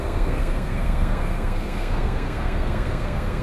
Walking around the shopping mall, Binaural recordings, Zoom H4n+ Soundman OKM II